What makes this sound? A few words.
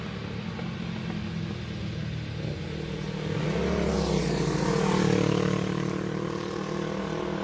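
motorcycle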